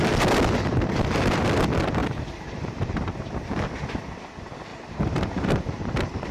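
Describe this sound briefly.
Loud wind buffeting the microphone from the open doorway of a fast-running suburban electric train, rising and falling in gusts, over the rumble and clatter of train wheels on the track.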